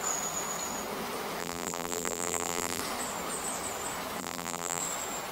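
A thin, high-pitched insect buzz that comes and goes in short spells of about half a second to a second, over steady outdoor background noise.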